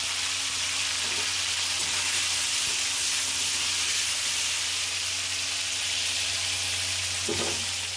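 Paneer cubes sizzling steadily as they fry in hot oil in a karahi, with one brief knock near the end.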